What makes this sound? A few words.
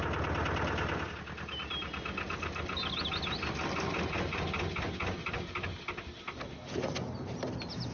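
boat engine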